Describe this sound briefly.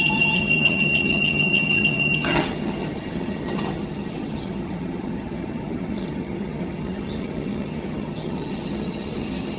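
Renfe Class 447 electric multiple unit moving along the platform close by.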